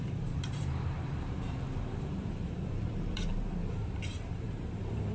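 A spoon and fork clinking against a ceramic plate three times while the food is scooped up, over a steady low hum.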